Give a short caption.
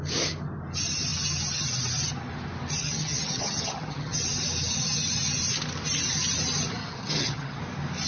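Aerosol spray-paint can spraying onto a sheet-metal stove top.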